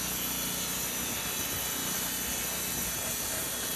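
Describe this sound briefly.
Wood-Mizer LT40 portable band sawmill running steadily, its engine under load as the band blade saws a log into boards.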